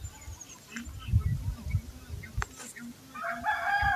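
A rooster crowing faintly near the end: one held, even-pitched call, over faint low rumbles on the microphone.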